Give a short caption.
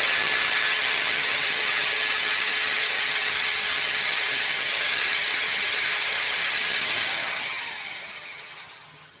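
A drain-cleaning machine's electric motor runs steadily with a loud hiss.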